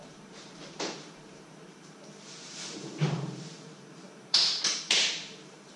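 A single knock, then a dull thud, then three sharp clacks in quick succession, the loudest of the lot: household knocks and clatter in a small room.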